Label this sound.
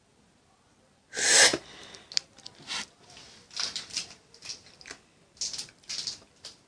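candy wrapper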